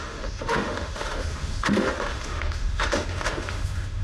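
Fish and net being handled in a small boat: sharp knocks and rattles about once a second over a low steady rumble.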